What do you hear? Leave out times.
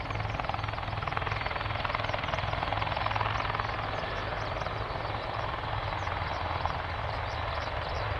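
Boeing 767-300 jet engines running at taxi power.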